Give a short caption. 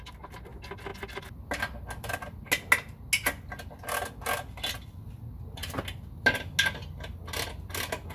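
Ratchet wrench clicking in short, irregular runs as the bolts holding an outboard's lower unit are tightened.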